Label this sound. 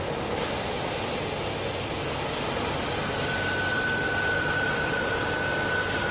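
diesel locomotive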